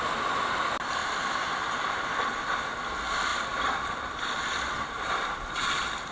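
Rushing whitewater and spray splashing against an inflatable raft running rapids, a steady rush that swells and falls. There is a brief drop-out about a second in.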